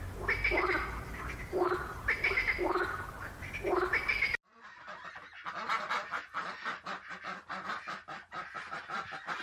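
A frog calling: five calls about a second apart, each sweeping in pitch, over a low rumble. About four seconds in, the sound cuts to a mallard hen's fast run of short quacks, about six a second, which stops just before the end.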